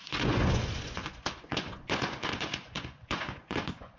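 Firework packed in a metal cigar tube going off: a loud burst about a third of a second in, then a string of about a dozen sharp cracks over the next three and a half seconds.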